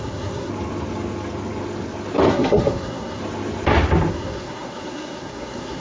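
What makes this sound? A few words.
kitchenware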